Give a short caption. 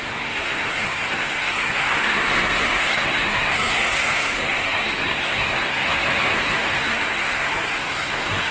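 Steady rush of sea water and small waves.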